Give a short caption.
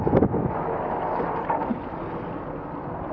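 Choppy lake water sloshing against a patrol boat's hull, with wind noise on the microphone.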